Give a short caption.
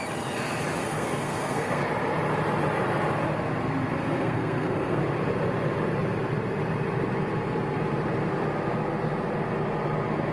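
A 2009 Massey Ferguson 6485 tractor's six-cylinder diesel engine idling steadily.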